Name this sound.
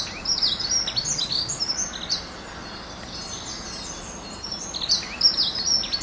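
bird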